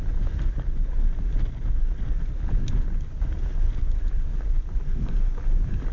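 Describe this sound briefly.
Wind rushing over a head-mounted camera's microphone during a fast trail ride: a steady, loud low rumble with scattered small clicks and rattles.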